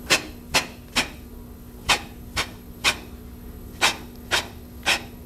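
Nine short, sharp swishes from a vigorous arm movement, in three groups of three, each group evenly paced about half a second apart.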